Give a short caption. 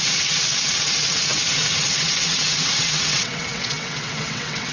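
Onions frying in a pan.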